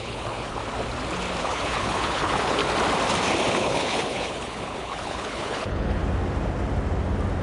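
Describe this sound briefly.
Waves washing against a rocky shore.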